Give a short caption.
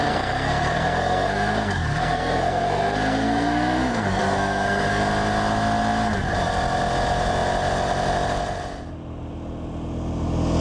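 KTM 1190 Adventure's V-twin engine through an aftermarket Akrapovic exhaust, revved several times in rising and falling blips.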